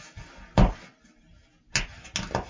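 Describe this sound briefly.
Jacket buttons clicking, with fabric rustling between. There are a few light clicks.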